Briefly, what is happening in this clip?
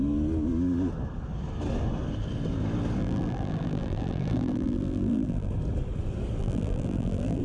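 Two-stroke enduro motorcycle engine heard from on board, revving up and falling away again and again as the rider works the throttle over the course.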